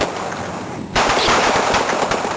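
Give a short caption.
Rapid automatic gunfire, shot after shot in close succession.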